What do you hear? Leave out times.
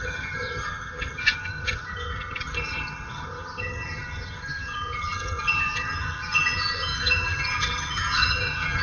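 Wind chimes ringing, with many overlapping notes struck at irregular intervals and sustained.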